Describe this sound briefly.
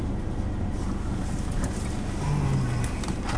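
Light rain pattering on a car's roof and windshield, heard from inside the car as scattered ticks of drops over a steady low rumble.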